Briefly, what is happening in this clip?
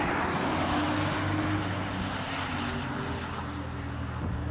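Several sports car engines running in a pit lane, their steady notes overlapping, one note rising slowly in pitch.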